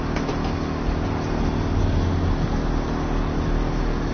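Steady background hum and hiss of machinery, with a few faint clicks.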